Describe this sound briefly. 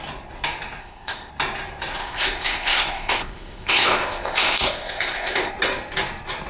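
Sheet-steel fan shroud clattering, scraping and knocking against a cast radiator shell as it is worked into place by hand, in irregular bursts of metallic clicks and rattles.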